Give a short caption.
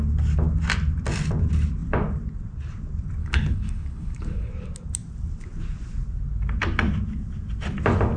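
Clicks, taps and light knocks of a T-handle wrench turning screws in a Husqvarna 455 Rancher chainsaw's plastic housing as parts are handled on a metal workbench.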